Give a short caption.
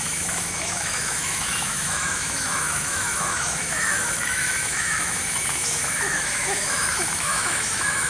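Outdoor ambience.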